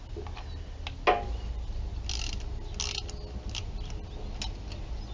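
Ratchet wrench and spark plug socket working a spark plug out of a Suzuki GS550's cylinder head: a sharp knock, then short rasps of the ratchet and a few light clicks. The plug is the suspect one from the cylinder with the cold exhaust, and it turns out fouled.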